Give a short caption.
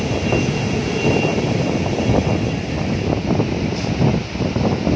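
Steady roar of rough surf and wind from waves breaking on a beach, with a faint steady high whine over it.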